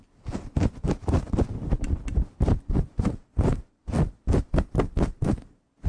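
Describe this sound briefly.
Long acrylic nails scratching fast through hair and over the scalp close to the microphone.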